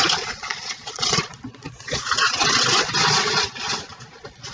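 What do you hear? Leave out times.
Small white trading-card packs being torn open and their wrappers crumpled by hand, in irregular bursts of tearing and crinkling, with the loose cards rustling between them.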